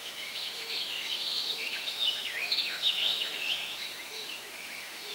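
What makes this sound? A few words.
birds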